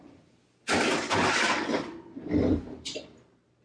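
A baking sheet scraping as it slides onto a metal oven rack, then the oven door of an electric range shutting with a low thump about two and a half seconds in.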